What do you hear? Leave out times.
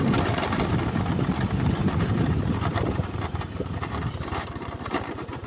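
Steady engine rumble and wind noise from a vehicle moving along the road.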